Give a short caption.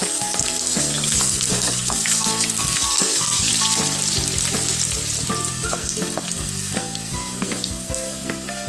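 Chopped garlic, whole cumin seeds and dried red chillies sizzling and crackling in hot oil in a kadai, stirred with a wooden spatula. A tune runs underneath in the background.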